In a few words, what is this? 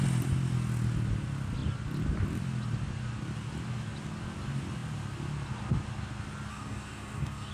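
dirt bike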